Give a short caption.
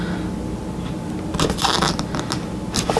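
Fingers pressing and rubbing a paper sticker strip down onto a planner page.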